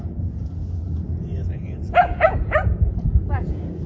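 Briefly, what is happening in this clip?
Small dog barking repeatedly in quick, high-pitched runs of two to five barks, several times over, while it runs the course.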